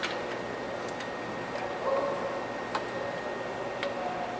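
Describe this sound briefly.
Scattered light clicks and taps as plastic pipe fittings and tubing are handled and fitted, about seven at uneven intervals, over a steady hiss with a faint high steady tone.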